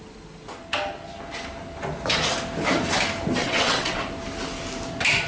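Household handling noises: a click about a second in, then a run of knocks, rattles and scrapes like drawers and doors being worked, ending in a sharp knock near the end, over a faint steady hum.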